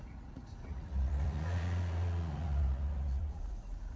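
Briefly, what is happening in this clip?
Opel Vivaro van engine idling, heard from inside the cab.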